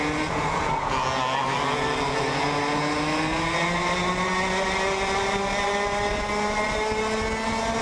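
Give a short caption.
Onboard sound of a kart's Yamaha KT100 two-stroke engine at racing revs.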